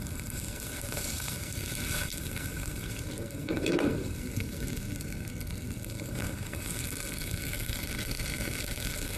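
Quesadillas frying quietly in a skillet, a soft, steady sizzle. A few sharp knocks of utensils or cookware break in; the loudest comes about halfway through.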